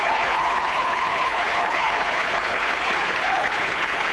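Theatre audience applauding steadily, with a few voices calling out over the clapping.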